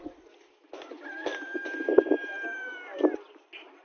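A rooster crowing once: one long held call of about two seconds that bends down at the end. A few sharp knocks sound around it.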